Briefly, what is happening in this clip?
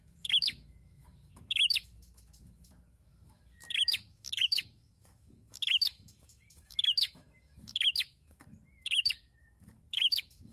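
A caged prenjak (a tailorbird) calling.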